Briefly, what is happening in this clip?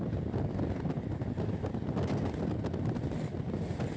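Two trains crossing at speed, heard from the open doorway of one: a loud, steady rush of wind and wheel-on-rail noise, with many sharp clacks as the passing express train's wheels run over the rail joints.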